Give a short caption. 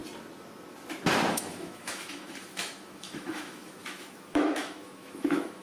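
Galvanized metal bucket knocking and scraping on a concrete floor as baby monkeys push and climb on it. It gives several sharp clanks.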